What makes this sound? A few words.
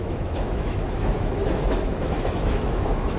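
rumble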